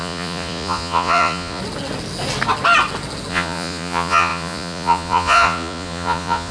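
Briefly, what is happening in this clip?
Chickens clucking: short calls repeated at uneven intervals.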